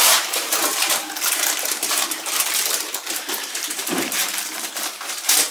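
Plastic food boxes and cardboard packets being handled and pulled out of a freezer compartment: a dense, continuous run of small clicks, clatters and rustles.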